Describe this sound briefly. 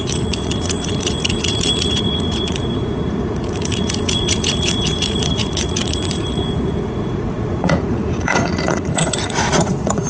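Brass hand-bell type bear bell rung by swinging it on its chain.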